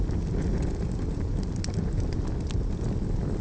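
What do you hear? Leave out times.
Campfire burning shoes on a shoe rack.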